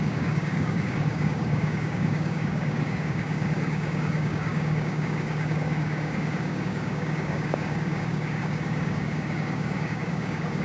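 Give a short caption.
Boat engine running steadily under way: a constant low hum with a fainter high whine.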